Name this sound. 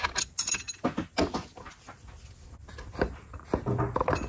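metal tools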